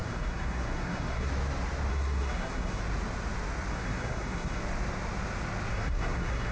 Via Roma, Palermo, Italia (latitude: 38.11844 longitude: 13.36267)
via Roma con la pioggia 21/01/2010
SIC, Italia